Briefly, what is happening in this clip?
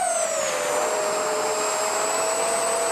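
The brushless motors and 3-inch props of a toothpick FPV quadcopter whining in flight, heard from the onboard camera. Several close tones, one from each motor, rise and fall together with the throttle.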